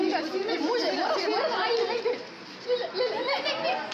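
Young women's voices talking at close range, fairly high-pitched, with a brief pause about three seconds in.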